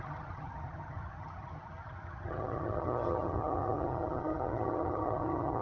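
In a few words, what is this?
train horn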